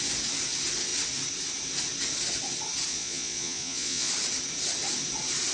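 Plastic-gloved hands rolling and pressing a ball of minced-meat stuffing, a faint rustle and squish over a steady hiss.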